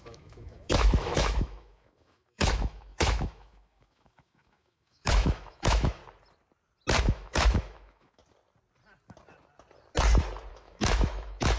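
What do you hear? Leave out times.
Handgun shots fired in quick pairs and short rapid strings.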